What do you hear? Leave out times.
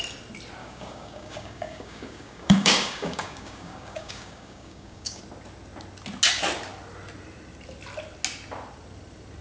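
Liquids poured from plastic jugs and bottles into glasses.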